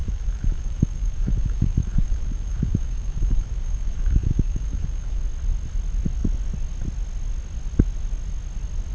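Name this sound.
camera handling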